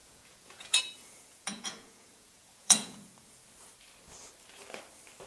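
A few sharp metallic clinks with a short ring, the loudest about two and a half seconds in, from a chuck key on the jaw screws of a four-jaw lathe chuck as a part is adjusted to run true.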